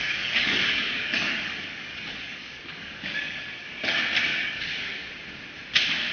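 Padel ball being hit back and forth with rackets and bouncing during a rally: about five sharp hits a second or so apart, each with a long echo.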